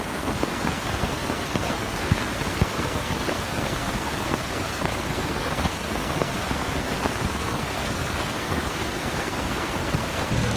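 Loud, steady, hiss-like wash of indoor arena noise with no clear pattern. Near the end, a heavy engine starts running steadily underneath it.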